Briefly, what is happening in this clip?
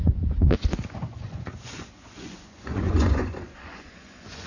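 Shuffling and rustling as a person moves about on a carpeted floor and handles sheets of paper.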